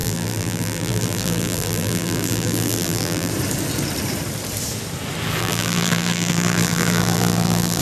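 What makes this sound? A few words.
motor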